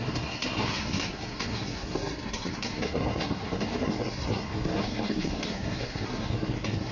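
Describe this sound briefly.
Passenger train running on the rails, heard through an open carriage window.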